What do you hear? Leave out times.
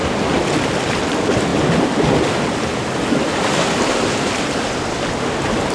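Sea waves washing against rocks, a steady rush with wind buffeting the microphone.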